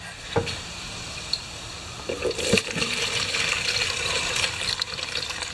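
Methyl hydrate rinse pouring out of a Pioneer Partner 500 chainsaw's fuel tank into a plastic measuring cup. The stream is heavier for a few seconds in the middle and weakens near the end, with a few light knocks.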